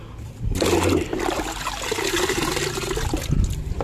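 Water splashing and trickling in a tub as a muddy toy is washed in it, starting about a second in.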